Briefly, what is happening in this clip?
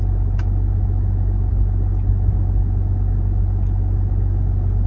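Steady low hum of a stationary car heard from inside its cabin, with a few faint clicks.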